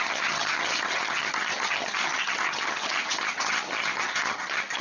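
Audience applauding: a steady patter of many hand claps.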